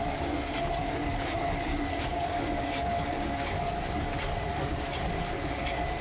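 Prakash sheet-fed offset printing press running, printing one sheet per cycle: a steady mechanical hum with a regular clack about every three-quarters of a second.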